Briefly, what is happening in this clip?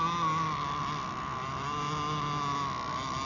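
Radio-controlled racing boats running at speed across the water: a steady whine whose pitch wavers up and down, with lower tones rising and falling beneath it.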